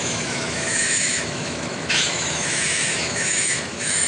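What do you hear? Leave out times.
Steady workshop hum.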